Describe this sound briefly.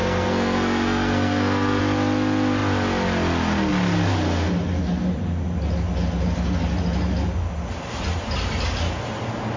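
327 cubic-inch Chevrolet small-block V8, breathing through stock exhaust manifolds, running hard under load on an engine dynamometer during a full-throttle pull. Its speed sweeps up toward about 5,500 rpm.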